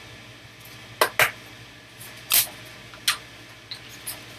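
A few sharp clicks and taps of hard plastic and card being handled and set down on a table: a trading card in a rigid plastic top-loader and the next cards and packs. The loudest click comes about halfway through.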